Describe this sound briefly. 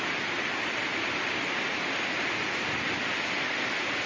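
Fast, heavy rain falling on wet paving and a street, a steady even hiss with no change in strength.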